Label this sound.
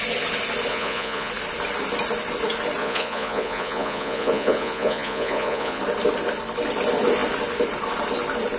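frying oil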